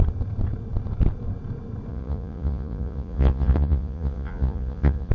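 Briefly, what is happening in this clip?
Mountain bike rattling over a rough dirt singletrack: irregular knocks and clatter from the bike and camera mount over bumps, on top of a steady low rumble.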